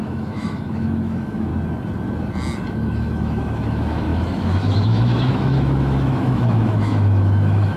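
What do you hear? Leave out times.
X'Trapolis electric suburban train approaching slowly, its motors and wheels on the rails giving a low steady hum over a wide running noise that grows louder as it nears.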